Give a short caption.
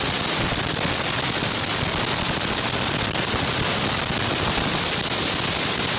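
Engineless soapbox cart running fast downhill on tarmac, heard from a microphone on the cart: a loud, steady rush of wind and rolling noise with a constant crackling rattle.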